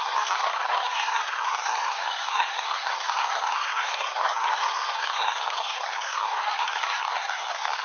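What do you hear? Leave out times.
Steady helicopter engine and rotor noise with no deep bass and a slow, repeated swishing sweep.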